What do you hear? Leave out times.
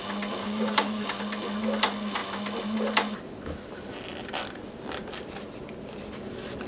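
Leather stitching machine sewing a knife sheath slowly.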